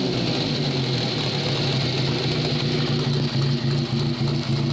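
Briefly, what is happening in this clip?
Coventry Climax stationary engine running.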